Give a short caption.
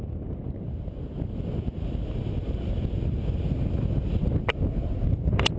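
Wind rushing over the microphone of a paraglider's onboard camera in flight, growing steadily louder.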